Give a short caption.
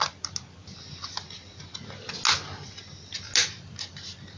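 Plastic back cover of a JioPhone feature phone being pried off with fingernails, its snap clips releasing in a series of short, sharp clicks.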